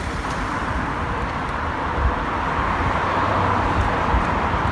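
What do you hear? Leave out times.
Outdoor street ambience.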